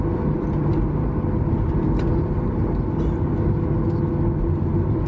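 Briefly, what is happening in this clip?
Steady, loud cabin noise inside a Boeing 737-800 slowing on the runway after touchdown, with ground spoilers up: CFM56 engines running and the wheels rolling, under a constant hum.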